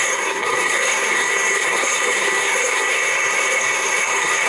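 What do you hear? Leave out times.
Metal lathe running and turning a cast aluminium blank, the tool cutting across the face of the part: a steady machine sound with several held pitches over an even hiss.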